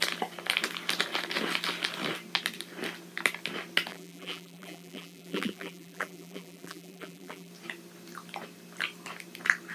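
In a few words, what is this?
chewing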